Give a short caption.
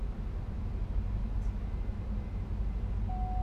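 Steady low rumble of an NS SLT (Sprinter Lighttrain) electric multiple unit running, heard inside the driver's cab.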